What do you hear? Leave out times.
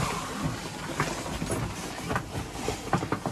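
Scattered clicks and scrapes of a person moving through a narrow ice cave.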